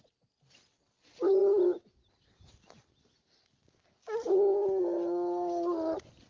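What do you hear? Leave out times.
Scent hounds baying on a trail.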